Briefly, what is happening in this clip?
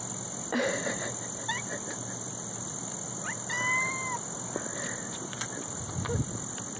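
Kitten giving short, faint mews now and then, some in quick pairs, with a few sharp clicks between them and a steady high-pitched whine underneath.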